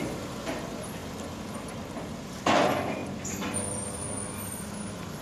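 Motor vehicle engine running steadily, with a sudden loud burst of noise about two and a half seconds in.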